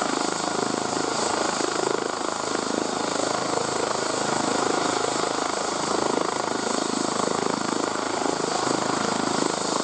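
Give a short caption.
Eurocopter EC135 rescue helicopter running on the pad, its turbines and rotor giving a steady loud noise.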